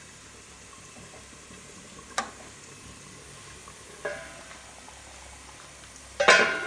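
Oil sizzling steadily in a pan covered with a stainless steel lid, with sharp metal clinks as the lid is handled. The loudest is a ringing clatter of the steel lid about six seconds in.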